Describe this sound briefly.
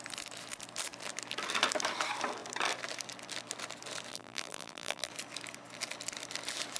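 Plastic packaging bag crinkling and rustling as it is handled and cut open with scissors, with scattered clicks and taps from handling.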